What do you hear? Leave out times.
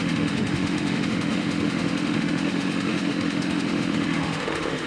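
Two-stroke chainsaw at full throttle, cutting into a log with a freshly ground 15-degree chain.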